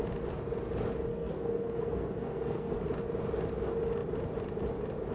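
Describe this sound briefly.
Kiha 10 diesel railbus of the Nanbu Jūkan Railway running along the line at steady speed, its engine and drive giving a constant hum over the running noise, with a few faint clicks from the rail joints.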